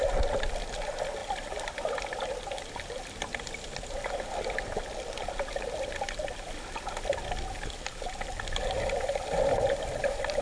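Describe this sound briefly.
Muffled underwater water noise, a steady sloshing hiss.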